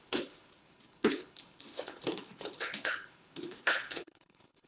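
Typing on a computer keyboard: irregular runs of keystrokes that stop about a second before the end.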